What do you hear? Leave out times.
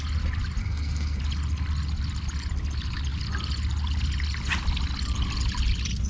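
Water trickling and lapping around a kayak, with a steady low wind rumble on the microphone.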